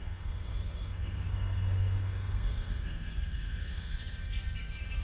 Mínyì Road, Wugu District, New Taipei City - In the woods
New Taipei City, Taiwan, 3 July 2012